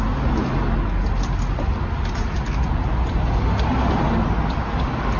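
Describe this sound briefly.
Steady low background rumble with faint, scattered light clinks from hand work on the metal propshaft parts.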